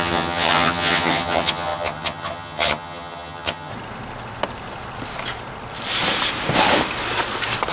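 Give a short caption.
Scattered clicks, taps and scrapes of hands handling the plastic blower-fan housing and dashboard trim of a Seat Ibiza 6J.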